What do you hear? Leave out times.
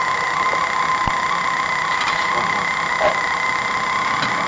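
Swamp tour boat's engine idling with a steady hum.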